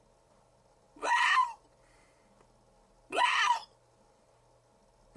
Sound effects > Animals
TOONAnml-Blue Snowball Microphone, MCU Fox, Howl, Human Imitation Nicholas Judy TDC
A fox howl. Human imitation. Sounds almost realistic.